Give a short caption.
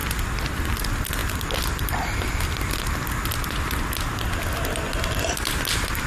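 A freshly lit Daiso 300-yen disposable grill burning, its fuel crackling with many small irregular pops and ticks as the flames take hold under the wire mesh.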